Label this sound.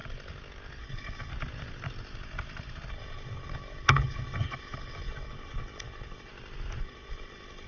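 chainsaw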